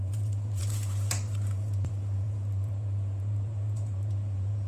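A steady low electrical-sounding hum, with a short rustle and one sharp click about a second in as the cream flower is handled and set down on the tray.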